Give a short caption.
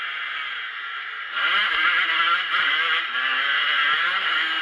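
Motocross bike engine, heard from on the bike, revving up and easing off again and again as it is ridden round a dirt track.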